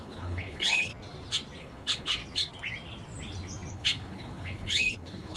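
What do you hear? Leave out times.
Birds calling: many short, sharp chirps and brief rising notes in quick, irregular succession, over a steady low background rumble.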